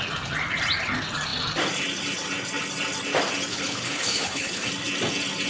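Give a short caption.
Petrol trickling steadily from a motorcycle fuel tank through a hose into a plastic bottle, with small chirping squeaks over it. The tank is being drained to check it for water that got in.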